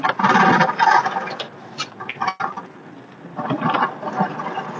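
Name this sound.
snow plow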